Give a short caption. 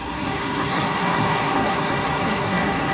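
Fire apparatus running in a firehouse bay.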